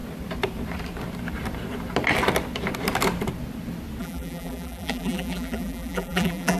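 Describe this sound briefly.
Scattered sharp plastic clicks and light handling noise as wire connectors are pushed onto a coffee machine's control board and the wires are handled, irregularly spaced.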